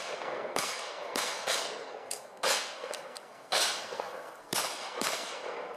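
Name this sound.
pistol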